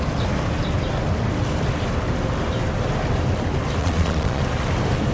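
Steady low rumble and rushing water from a large bulk carrier passing close by, its wake washing along the hull, with some wind on the microphone.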